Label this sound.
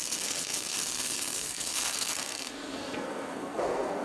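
welding arc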